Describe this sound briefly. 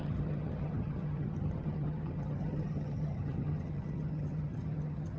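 Motorcycle engine running steadily as the bike rides along and slows.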